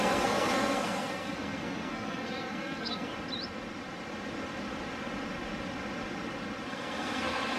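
Steady rushing of the Piedra River, a mountain river, with a few short high bird chirps about two and a half seconds in.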